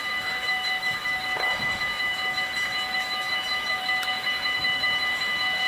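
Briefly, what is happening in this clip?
Distant SBB Cargo ES 64 F4 (Siemens class 189) electric locomotive hauling a long container train as it approaches, a low even rumble. A steady high-pitched whine of several tones holds unchanged throughout.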